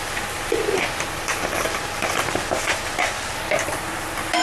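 Chicken and masala cooking in a stainless steel pan, giving irregular crackles and pops over a faint steady hiss, with one ringing metal clink of a utensil against the pan near the end.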